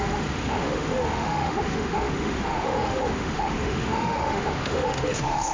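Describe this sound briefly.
A dove cooing over and over in a rhythm of short and longer notes, over a steady hiss of wind and river water. In the first part the sound comes through the Sony a6000 camera's built-in microphone.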